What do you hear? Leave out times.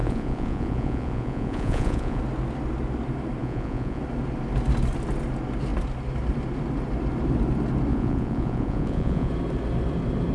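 A car being driven: steady engine hum and road noise heard from inside the cabin, with a few short thumps.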